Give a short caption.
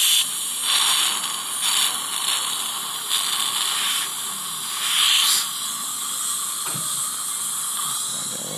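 SweFlex saliva ejector drawing suction in a patient's mouth.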